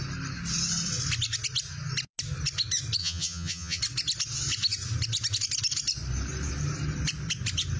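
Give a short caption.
Olive-backed sunbird (sogon) giving its rapid scratchy 'ngriwik' chatter: fast runs of high chips in close bursts.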